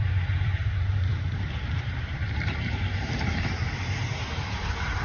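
Freight train going by with a steady low rumble, with some higher rolling noise building from about halfway through.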